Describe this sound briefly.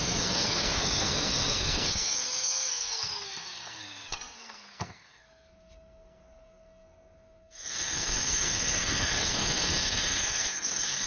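Handheld angle grinder grinding the steel knife blade.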